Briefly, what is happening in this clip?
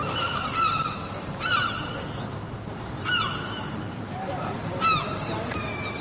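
A flock of seagulls calling, many at once, with five or so louder single calls standing out over the chorus.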